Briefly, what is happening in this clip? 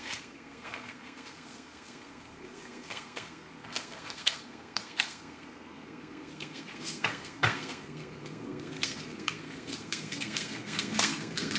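Clear plastic sticker sleeves and paper card stock being handled and sorted by hand: rustling and crinkling with sharp clicks and taps at irregular intervals.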